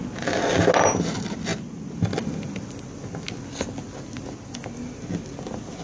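Ribbon rustling in the hands as it is twisted onto a sewing needle, with one sharp click about half a second in and light ticks and handling noises after.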